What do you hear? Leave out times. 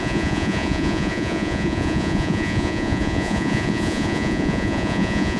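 Freight train of covered hopper cars rolling past close by: steady rumble and clatter of wheels over the rail joints, with a continuous ringing tone running under it.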